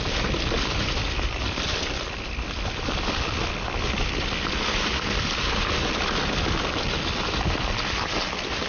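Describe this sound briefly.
Wind buffeting the microphone of a mountain bike descending a dirt trail, over the rumble of the tyres and scattered clicks and knocks from the bike.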